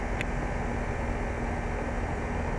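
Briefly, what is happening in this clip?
2005 Carrier Infinity 2-ton heat pump outdoor unit running in heating mode: a steady compressor hum under the rush of its outdoor fan.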